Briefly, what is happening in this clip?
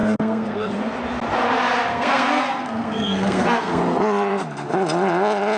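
Competition car engines at full throttle up a hillclimb, revving up through the gears with repeated rising pitch and sharp drops at each shift. Several cars go by in turn, with brief lulls between passes.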